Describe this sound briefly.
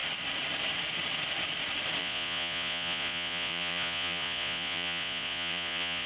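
Steam tank locomotive No. 403 standing still and venting steam low along its side near the cylinders: a loud, steady hiss.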